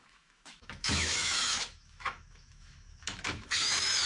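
Ridgid cordless drill-driver spinning in two short bursts, under a second each, as it backs out fasteners; the motor whine shifts in pitch within each burst. Light clicks of handling come between the bursts.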